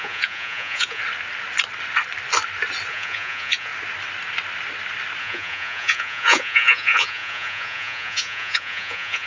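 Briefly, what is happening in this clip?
Eating sounds: chewing and lip-smacking as rice and fish are eaten by hand, heard as scattered short wet clicks over a steady high background hiss.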